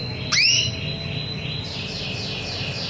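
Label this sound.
canary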